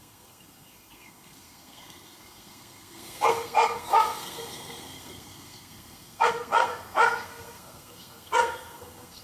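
A dog barking in short clusters: three quick barks about three and a half seconds in, three more about three seconds later, a single bark, then two at the end.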